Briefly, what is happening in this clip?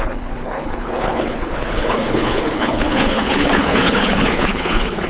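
A TBM Avenger's Wright R-2600 radial engine running loud and steady as the aircraft flies past, a continuous propeller drone.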